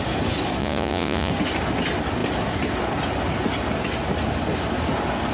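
GE 80-ton center-cab diesel locomotive running along the track, its engine noise steady, with the wheels clacking over the rails. It is pulling on only one of its two Cummins diesel engines, the other having failed.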